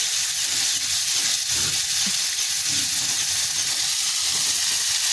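Shrimp frying in hot oil in a wok, a steady sizzle.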